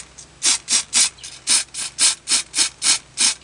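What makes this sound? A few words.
spray can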